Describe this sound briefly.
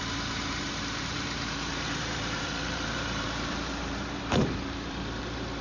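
Nissan Civilian bus's TD42 straight-six diesel engine idling steadily.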